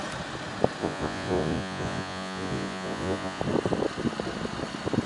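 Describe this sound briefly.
Case 580SN backhoe loader's diesel engine running steadily while the rear boom and bucket are worked.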